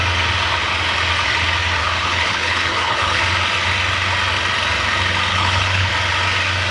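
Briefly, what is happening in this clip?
Antique farm tractor engine running hard under load as it pulls a sled, a steady low drone.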